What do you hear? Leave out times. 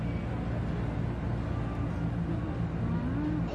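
A steady, loud low machine hum.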